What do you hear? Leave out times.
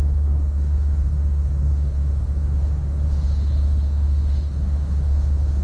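Outdoor ambience of a steady low rumble, with a few faint high bird calls now and then.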